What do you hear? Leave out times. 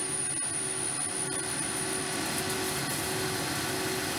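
CNC lathe turning a piston blank: the steady hum and whine of the spindle over the hiss of the tool cutting and chips peeling off.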